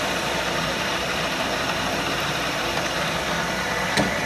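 Milling machine running steadily while spot-drilling a ring of holes in an aluminium part, with one sharp click about four seconds in.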